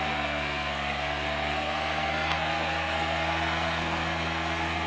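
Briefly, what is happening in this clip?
Off-road 4x4 engine revved up and down in several short bursts.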